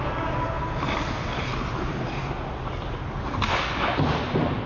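Ice hockey on a rink: skate blades scraping the ice over a steady low rumble, with a hissing scrape about three and a half seconds in and a sharp clack of stick or puck just after.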